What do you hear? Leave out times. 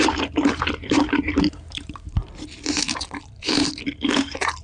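Close-miked eating of seafood ramyeon: wet chewing, smacking and crunching.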